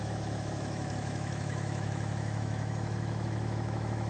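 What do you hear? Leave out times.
Compact tractor's diesel engine running steadily at low revs, a constant low hum with no change in speed.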